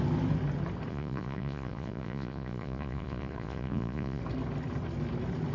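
A room air conditioner's steady hum fades out about half a second in as it is switched off, leaving a faint even hiss with light ticks.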